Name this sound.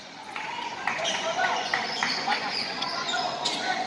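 whistle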